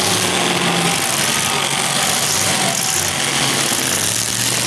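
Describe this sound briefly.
Several full-size demolition derby cars' engines revving and running at once, their pitch rising and falling, with scattered crashes as cars hit one another.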